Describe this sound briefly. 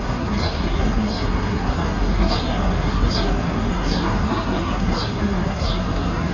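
Diesel engine of a bladed wheel tractor running low and steady.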